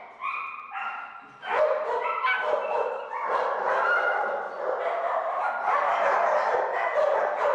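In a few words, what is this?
dog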